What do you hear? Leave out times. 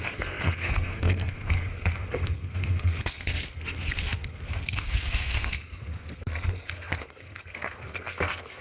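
Seawater splashing and sloshing over the nose of a surfboard and its board-mounted GoPro as a surfer paddles prone through whitewater, with a steady low rumble of water buffeting the camera housing.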